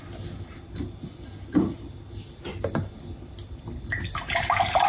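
A few faint knocks, then, about four seconds in, coconut water starting to pour from a carton into a drinking glass, the splashing growing louder towards the end.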